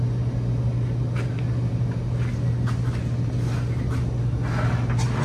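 Light clicks and knocks of metal transmission parts being handled on a steel workbench, coming more often and louder near the end, over a steady low hum.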